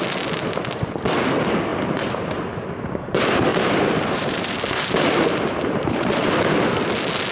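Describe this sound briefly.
Aerial fireworks going off in a near-continuous barrage: many overlapping bangs and crackles.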